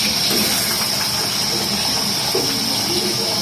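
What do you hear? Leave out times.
Boiled cassava pieces sizzling steadily in hot oil in a wok, a continuous frying hiss.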